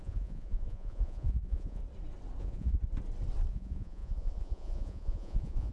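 Wind buffeting the camera microphone: a loud, uneven low rumble throughout.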